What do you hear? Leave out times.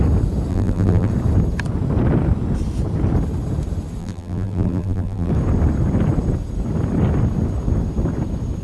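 Gusty wind buffeting the microphone: a loud, rough low rumble that swells and eases with the gusts.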